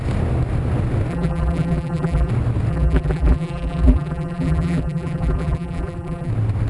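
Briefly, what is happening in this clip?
Vehicle engine running steadily under a noisy rush.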